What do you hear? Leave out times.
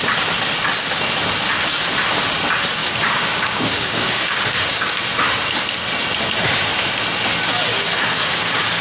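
Factory floor noise: a steady hiss of a hose-fed compressed-air hand tool over a clatter of machinery, with many sharp clicks throughout.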